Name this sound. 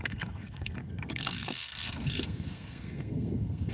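fishing reel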